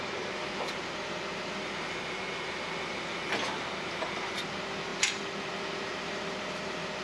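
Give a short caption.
Tractor engine idling steadily, with scattered sharp metallic clinks and knocks as a mower conditioner is hitched to the tractor's three-point linkage.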